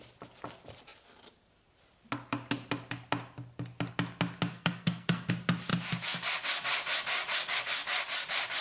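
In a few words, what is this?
sanding block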